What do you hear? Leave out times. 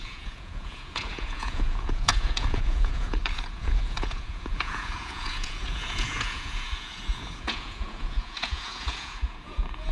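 Ice hockey skates carving and scraping across rink ice, with rushing wind noise on the player-worn camera's microphone that swells as the skater speeds up. A few sharp clacks of a hockey stick stand out.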